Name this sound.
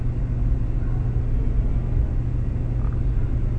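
background hum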